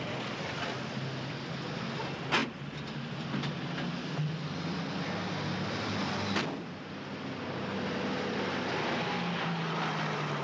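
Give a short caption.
Small Austin van's engine running as it pulls in and stops, over street traffic noise, with two sharp clunks.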